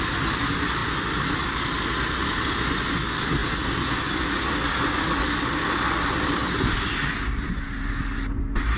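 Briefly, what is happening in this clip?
Abrasive media blast nozzle running with a loud, steady hiss as the grit strips the bare steel inside a Mk1 Ford Transit van.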